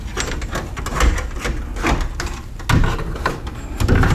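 A metal wire snake being pushed down through a hole in the vehicle roof into the headliner, clicking and scraping against the roof and trim, with three louder knocks along the way.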